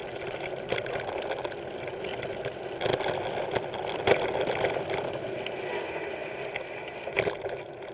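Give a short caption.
Mountain bike in motion: a steady mechanical buzz that slowly grows louder as speed builds, with scattered clicks and rattles.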